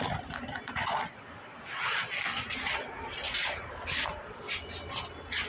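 Scattered short rustles and sharp clicks from household items being handled, the loudest about at the start, over a faint steady high-pitched whine.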